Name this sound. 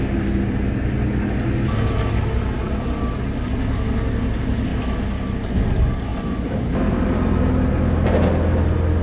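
backup alarm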